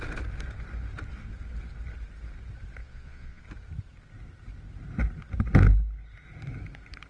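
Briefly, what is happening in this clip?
Wind buffeting an onboard camera microphone, with knocks and rustles as the camera is handled.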